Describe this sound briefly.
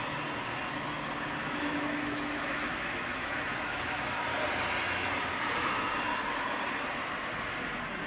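Steady low rumble and hiss of vehicle traffic.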